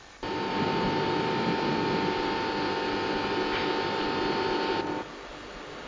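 Steady hum with a whining tone from a standing TGV train's onboard equipment. It starts about half a second in and cuts off sharply about five seconds in.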